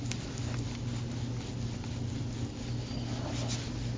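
A steady low hum, like a small motor or fan, with faint light brushing strokes over it.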